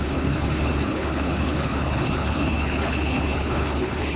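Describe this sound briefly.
Asphalt paver's diesel engine running steadily at close range while paving, a deep hum with a steady high whine over it.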